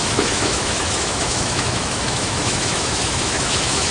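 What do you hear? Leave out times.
Steady rain falling on a surface: an even hiss with scattered drop ticks.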